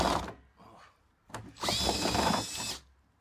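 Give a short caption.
Cordless drill with an auger bit widening a hole in a plastic barrel that is still too small for the tap.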